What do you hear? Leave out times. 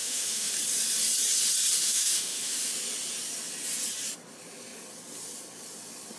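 Steam hissing off a wet rag wrapped around a freshly silver-soldered copper line joint, as the hot joint is quenched, with the rag rubbing against the pipe.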